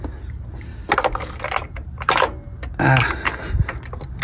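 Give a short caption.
Metal hand tools clinking and clattering: sockets, extensions and ratchets being picked up and set down, giving a string of separate sharp clinks.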